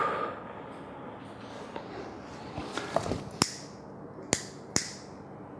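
A handheld lighter clicked five times in quick succession as a candle is lit, each a sharp click with a brief ringing tail, about three to five seconds in. At the very start a loud sound fades out.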